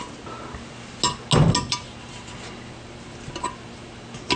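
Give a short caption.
Scattered metallic clinks and taps of an open-end wrench and steel studs being handled against a cast aluminium motorcycle crankcase.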